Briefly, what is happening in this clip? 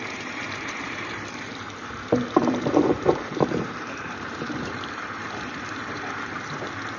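Tap water rushing steadily through a water-jet aspirator that pulls vacuum on a Büchner filtration flask.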